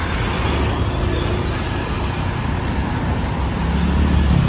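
Road traffic: cars and motor scooters passing on a road, a steady wash of engine and tyre noise, with a vehicle's engine hum growing louder near the end as it passes close.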